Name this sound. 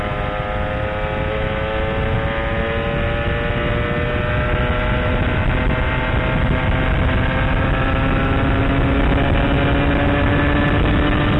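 motorcycle engine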